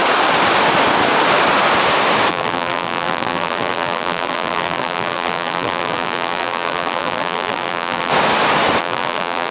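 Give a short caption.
Whitewater of a waterfall rushing and churning down a broad, bare rock slab at close range.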